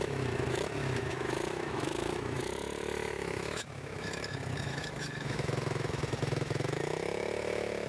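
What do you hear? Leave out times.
125cc pit bike's single-cylinder four-stroke engine with a makeshift exhaust, revving as the bike pulls away and rides off, its pitch rising and falling with the throttle.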